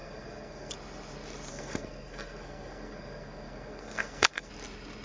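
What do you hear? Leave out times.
Car engine idling, heard from inside the cabin as a steady low hum, with a few sharp clicks and knocks.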